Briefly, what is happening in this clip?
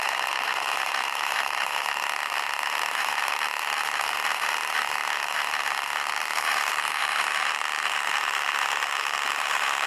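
Two-stroke nitro glow engine of a Junior 60 radio-controlled model plane running on the ground, its revs rising and falling with the throttle.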